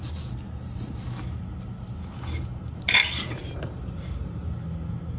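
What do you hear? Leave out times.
Metal utensils scraping and rubbing on a barbecue grill.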